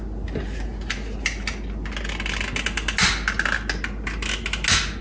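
Long-nosed gas utility lighter clicked twice to light an incense stick: two sharp clicks about a second and a half apart, among lighter ticks and rustles of handling.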